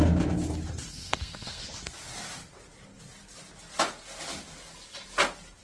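A wooden window bangs shut, and its rattle dies away over the first second. Then come soft rustling of cloth and a few light knocks as hanging clothes are handled.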